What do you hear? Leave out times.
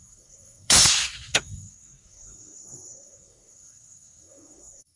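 Three rifle shots, each a sharp crack with a short trailing tail.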